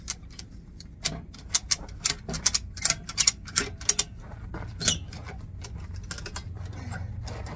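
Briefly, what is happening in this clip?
Ratchet strap being cranked tight.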